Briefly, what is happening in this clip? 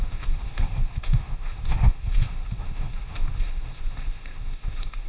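Mountain bike rolling down a rocky, rooty dirt trail: a steady low rumble of wind on the microphone and trail vibration, with frequent irregular knocks and rattles as the wheels strike rocks and the bike shakes.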